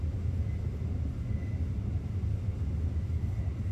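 Steady low rumble of a long, empty coal train rolling past on the line.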